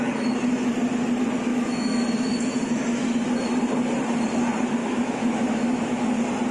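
Steady, loud mechanical drone with a constant low hum running unchanged throughout.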